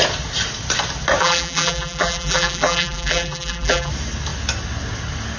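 Metal spatula tapping against a steel wok while stir-frying rice: about a dozen light, irregular clicks that die away a little before the end.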